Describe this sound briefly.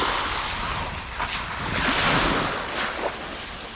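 Small waves breaking and washing up a sandy beach, several swells rising and falling in turn.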